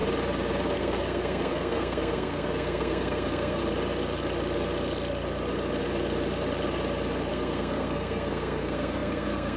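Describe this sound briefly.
Old Vermeer stump grinder's engine running steadily.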